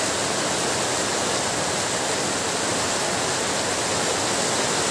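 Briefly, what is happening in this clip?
Heavy rain falling steadily: a dense, even hiss with small swells in loudness.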